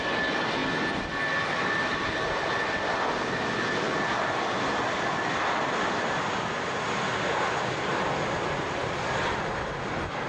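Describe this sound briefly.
Jet airliner's turbofan engines running.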